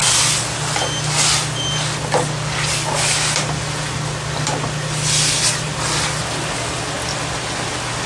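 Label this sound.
frying pan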